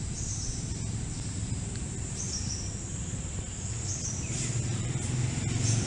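Outdoor ambience: a steady high-pitched insect buzz, with a few short high chirps and a low hum underneath.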